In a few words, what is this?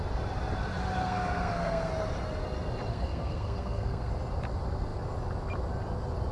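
RC airplane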